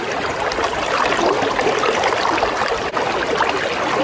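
River current running steadily, with a light babbling trickle.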